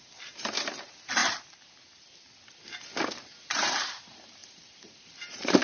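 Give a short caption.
Masonry tool work.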